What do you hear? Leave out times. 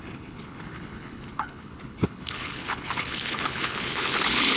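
Dry leaves and forest litter crinkling and crackling as a toy car is pushed through them by hand.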